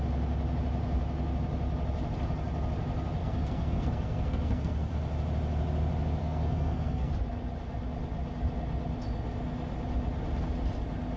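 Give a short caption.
Scania DC9 nine-litre five-cylinder diesel of a city bus, heard from inside the cabin. It is running lightly.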